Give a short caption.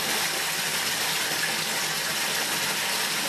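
Water in a bathtub rushing in a steady, unbroken stream.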